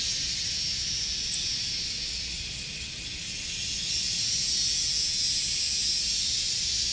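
A dense, steady, high-pitched insect chorus with a cicada-like drone. It dips a little around the middle and swells again.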